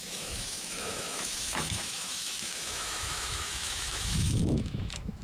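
Hot steel horseshoe sizzling as it burns into the hoof horn during hot-fitting, a steady hiss, with a single click just before two seconds in and a brief low rumble near the end.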